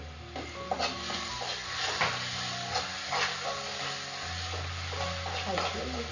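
Crushed onion sizzling as it fries in oil in a pan. A steel spoon stirs it, scraping and clicking against the pan now and then.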